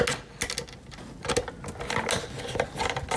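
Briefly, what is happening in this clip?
Irregular light clicks and taps from hands handling plastic close to the microphone, a dozen or so spread unevenly.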